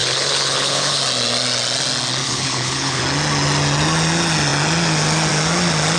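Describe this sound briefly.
International 886 super stock pulling tractor's turbocharged diesel engine at full throttle through a pull.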